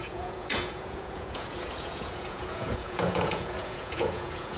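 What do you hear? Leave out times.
Kitchen cooking sounds: a few light clinks and taps of a metal spoon and wire strainer against a pot, with some liquid sounds, over a faint steady hum.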